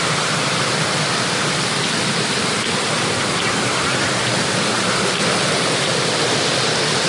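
Steady rush of falling water from a waterfall, with a few faint ticks.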